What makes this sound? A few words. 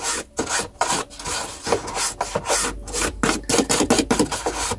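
toothbrush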